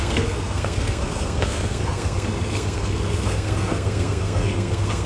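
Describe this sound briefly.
Steady low drone of a road vehicle running, with a few faint clicks.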